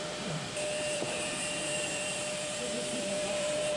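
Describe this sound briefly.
Vacuum pump of an automatic vacuum membrane press running steadily, pulling the film down onto the press tray. It makes a continuous rushing noise with a steady tone running through it.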